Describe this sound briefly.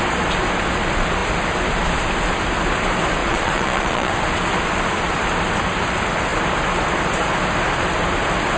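Heavy rain pouring steadily during a thunderstorm, an even, unbroken hiss of downpour.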